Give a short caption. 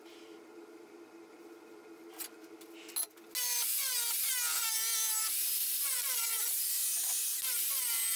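Bosch angle grinder with a thin cut-off disc cutting through thin sheet metal.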